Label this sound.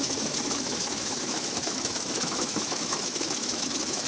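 water spray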